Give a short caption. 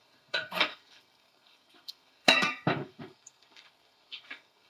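Metal kitchen utensils and steel cookware clinking and clattering: a series of sharp knocks.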